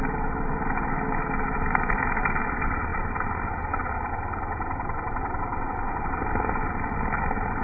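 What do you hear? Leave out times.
Gas string trimmer running continuously while cutting grass.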